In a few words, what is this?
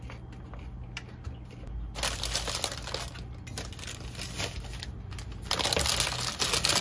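burger wrapper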